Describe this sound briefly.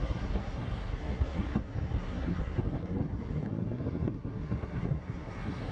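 Wind buffeting the microphone over the steady low running of a passing inland motor cargo ship's engine.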